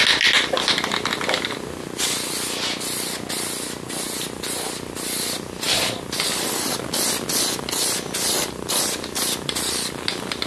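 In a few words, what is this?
spray can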